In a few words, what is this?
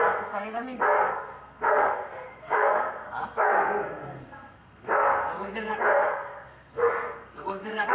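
dog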